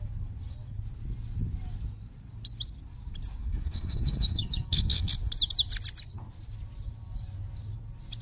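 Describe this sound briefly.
A caged small finch singing.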